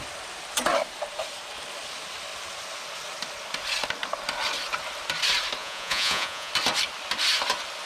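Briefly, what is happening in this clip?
Chicken hearts and chopped vegetables sizzling steadily in a skillet over a charcoal grill.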